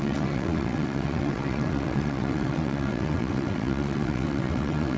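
Steady cabin noise inside a jet airliner in flight: an even low rumble from the engines and airflow with a fainter hiss above it.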